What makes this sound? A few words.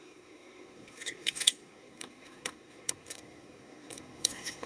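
electric drill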